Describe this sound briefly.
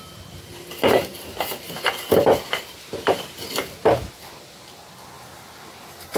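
Table saw blade spinning down after a cut.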